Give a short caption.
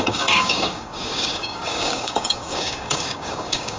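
Scattered metal clinks and knocks as the freshly removed front wheel hub bearing assembly and tools are handled.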